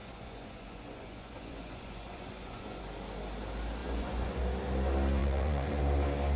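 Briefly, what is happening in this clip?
De Havilland Canada DHC-6-300 Twin Otter's two Pratt & Whitney PT6A-27 turboprops, heard from inside the cockpit. They run steadily.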